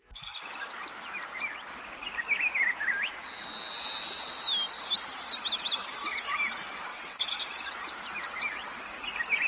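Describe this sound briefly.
Forest ambience: several birds calling over a steady hiss, with rapid chirps, a held whistle and quick falling notes.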